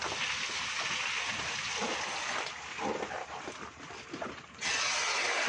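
A thin hose hissing into a clear plastic bag as live fish are bagged for transport, a steady rushing hiss that gets much louder about five seconds in.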